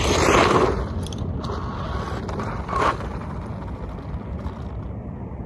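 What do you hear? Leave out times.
RC monster truck running over dirt and gravel, swelling louder as it comes close.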